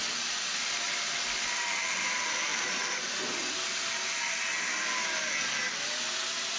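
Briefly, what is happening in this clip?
Electric angle grinder grinding the edges of stacked steel plates: a steady, hissing grind whose pitch dips and recovers several times as the disc is pressed against the metal.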